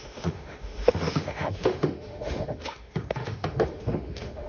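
Boxer dog's paws thudding on carpeted floor and down carpeted stairs: a run of irregular soft knocks.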